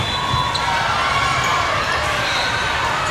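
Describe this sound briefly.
Busy volleyball hall: a constant din of many voices and shouts with the thuds of volleyballs being hit and bouncing on the courts.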